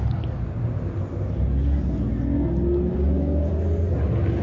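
Deep exhaust rumble of high-performance car engines running at low speed, rising a little in pitch about one and a half to two and a half seconds in.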